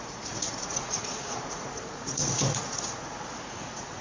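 Light clicks and taps from handling a small metal stapler with a rubber band and pen refill, with a louder cluster of knocks about two and a half seconds in.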